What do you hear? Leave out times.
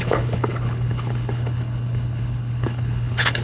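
A cardboard toy-drone box with a clear plastic window being handled and turned in the hands: scattered clicks, taps and light rustles, over a steady low hum.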